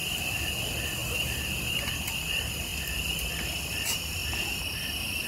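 Night insects chirring steadily in a high continuous drone, with another insect chirping about three times a second; a few faint clicks sound now and then.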